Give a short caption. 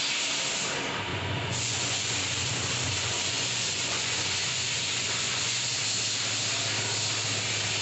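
A steady, loud hiss, like air or spray rushing, with a low steady hum beneath it.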